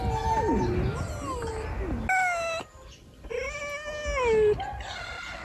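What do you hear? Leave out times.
Red foxes calling: a string of high, wavering whines and cat-like yowls, one after another.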